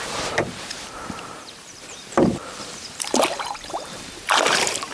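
A few sharp knocks and thumps on a wooden canoe while a caught smallmouth bass is handled and let go. The heaviest, lowest thump comes about two and a half seconds in, followed by a splash as the fish goes back into the water.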